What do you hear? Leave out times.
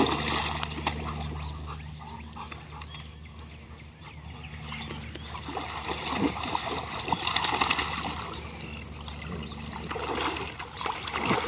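Pond water splashing.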